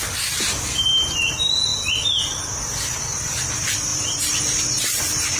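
Outdoor ambience: a steady high insect drone, with a few short bird whistles about a half to two seconds in and several light clicks or knocks scattered through it.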